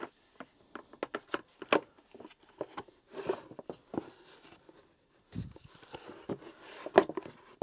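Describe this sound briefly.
Black plastic motor-head housing of a Numatic Henry vacuum cleaner being handled and fitted back together: irregular clicks, knocks and scrapes of hard plastic on plastic.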